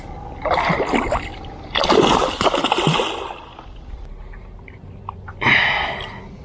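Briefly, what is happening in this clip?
A small hooked tarpon thrashing at the surface beside the boat, throwing water in three bursts of splashing.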